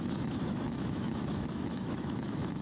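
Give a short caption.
Castillo firework tower going off.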